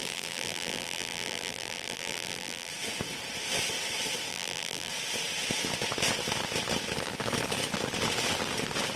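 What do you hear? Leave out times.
Dominator Jungle King, a 9-inch 'quiet' firework fountain, spraying sparks.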